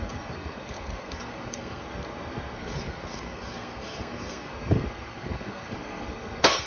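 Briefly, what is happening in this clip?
Ratchet wrench working the clamp bolt on a turbocharger's housing.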